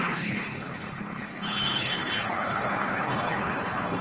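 Road traffic: vehicles passing by, with engine hum and tyre noise that swells again partway through. A brief high thin tone sounds about two seconds in.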